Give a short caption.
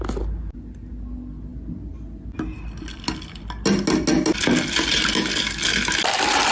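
Liquid poured into a glass bowl in several bouts, the pitch rising as the bowl fills.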